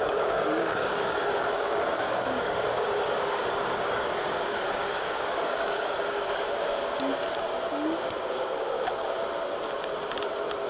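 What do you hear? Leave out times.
Electric model train running past close by: a steady whir of its motor and wheels on the track, with a few sharp clicks along the way.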